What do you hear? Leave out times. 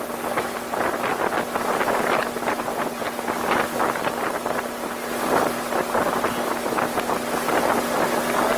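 1985 Sea Sprite Continental Mark II runabout under way at speed: a steady engine hum under the rush of water off the hull and wake, with heavy wind buffeting on the microphone.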